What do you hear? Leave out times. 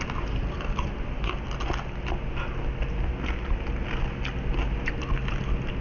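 Eating sounds of crispy pata, deep-fried pork knuckle: chewing and crunching of the crisp skin, with scattered small clicks and crackles as the meat is pulled apart by hand.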